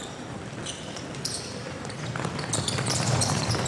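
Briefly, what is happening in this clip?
Many players' sneakers on a hardwood basketball court: quick footfalls.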